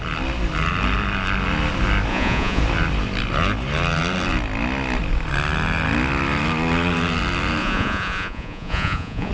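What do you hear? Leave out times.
Dirt bike engine being ridden hard, its pitch climbing and dropping again and again as the throttle is worked, with gusty wind noise on the microphone.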